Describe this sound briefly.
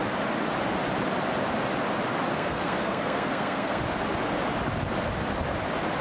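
Waterfall crashing into its rocky pool, with a shallow stream rushing over stones in front. A steady, even rush of water that does not change.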